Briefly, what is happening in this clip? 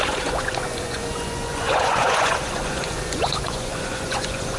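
A steady electric whine from a fish-shocker (PDC 8 FET) runs throughout, wavering slightly in pitch.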